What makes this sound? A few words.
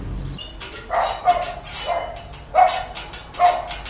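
dog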